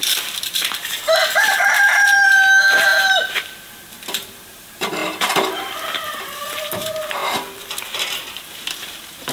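A rooster crowing: one long call held from about one and a half seconds in, dropping at its end, followed by a lower, fainter call a couple of seconds later. A few sharp knocks are heard around them.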